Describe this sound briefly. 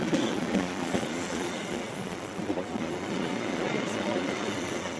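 High Speed Train (InterCity 125) passing through at speed.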